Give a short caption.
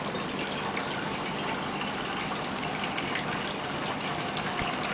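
Reef aquarium water trickling steadily from its circulation and filtration.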